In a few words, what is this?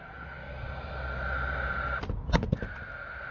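nail gun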